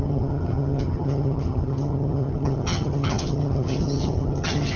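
Steady low machine hum, with a few soft rustles and clicks of plastic tubing being handled about three seconds in and near the end.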